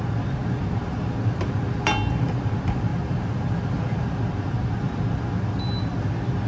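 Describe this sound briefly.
An egg sizzling in a hot cast iron mini wok.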